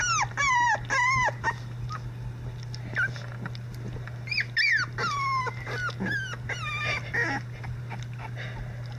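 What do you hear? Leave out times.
Three-week-old Icelandic Sheepdog puppies whining and yelping during rough play. The cries are short and high-pitched, each sliding down in pitch.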